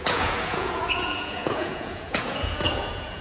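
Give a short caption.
Badminton rallies in a large, echoing gymnasium: repeated sharp cracks of rackets hitting shuttlecocks from several courts, with short high squeaks of indoor court shoes on the wooden floor and voices in the background.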